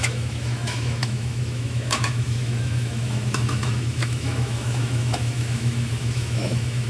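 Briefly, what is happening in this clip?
Steady low machine hum under pork belly and octopus sizzling on a tabletop Korean barbecue grill, with a few sharp clicks of steel tongs against the grill.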